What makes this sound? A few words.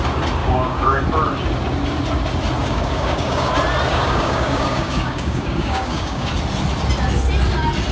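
tram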